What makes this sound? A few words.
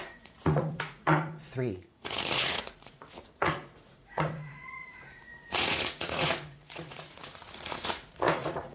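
playing cards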